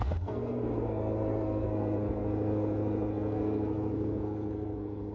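A 2025 Volkswagen Jetta's 1.5-litre turbocharged inline-four starting, with a brief rise in revs about half a second in, then settling into a steady idle that fades out near the end.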